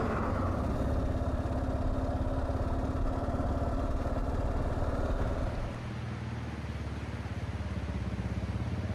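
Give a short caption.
Kawasaki KLR650's single-cylinder engine running on the move.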